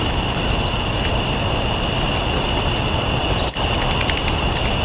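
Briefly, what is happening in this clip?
Short, high chip notes from sparrows feeding, scattered through.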